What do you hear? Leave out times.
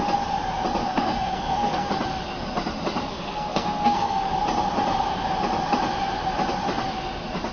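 Electric limited-express train passing through a station at speed, with rapid wheel clicks over rail joints, a steady whine and a rushing of air and wheels.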